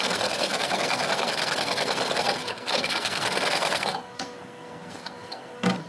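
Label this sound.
hand sanding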